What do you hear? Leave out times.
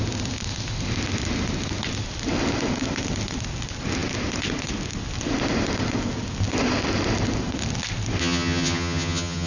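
Experimental soundtrack of processed breathing.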